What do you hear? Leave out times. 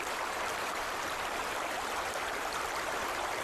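River water flowing, a steady even sound with no pauses or changes.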